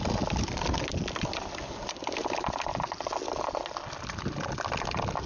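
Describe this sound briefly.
Hexbug toy bugs buzzing and rattling as they vibrate across the plastic bin floor, with dense irregular clicking as they knock against the wooden blocks and each other.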